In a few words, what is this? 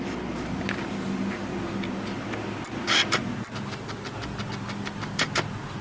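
handling noise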